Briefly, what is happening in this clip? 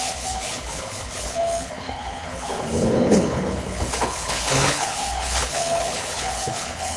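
Plastic grocery bags rustling and crinkling as they are handled, in an irregular crackle that runs throughout.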